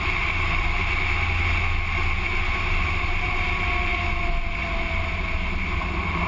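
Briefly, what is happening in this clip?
Motorcycle running at road speed.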